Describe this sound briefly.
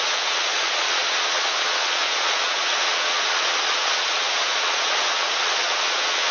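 Steady rushing roar of the Gullfoss waterfall, even and unbroken apart from two brief dips.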